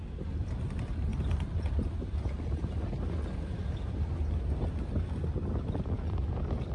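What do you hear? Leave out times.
Low rumble of a vehicle travelling over a gravel road, with wind buffeting the microphone.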